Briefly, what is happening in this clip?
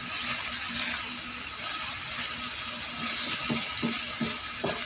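Chopped tomatoes, onion and garlic sizzling as they sauté in a metal pan, with a steady hiss and occasional clicks and scrapes of a plastic spoon stirring against the pan.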